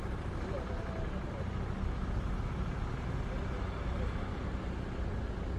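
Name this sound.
road traffic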